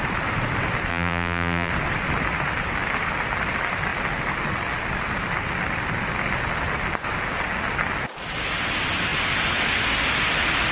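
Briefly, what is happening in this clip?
Steady rushing noise of heavy rain and running water.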